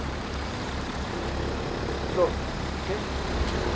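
Steady low rumble of road traffic, with a faint voice heard briefly a little past the middle.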